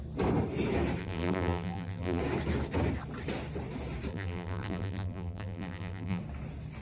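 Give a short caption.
Emery board rubbing back and forth across fingernails as they are filed down, a steady quiet scraping.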